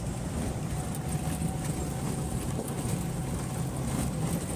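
Maruti Gypsy 4x4 heard from inside the cabin, its engine and tyres running steadily on a dirt track with a low rumble.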